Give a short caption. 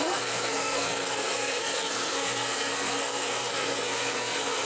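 Handheld hair dryer running steadily on long hair: a constant rush of air with a steady hum underneath.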